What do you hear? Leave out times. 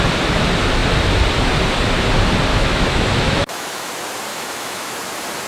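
Steady rushing of a waterfall, a full even roar with a low rumble.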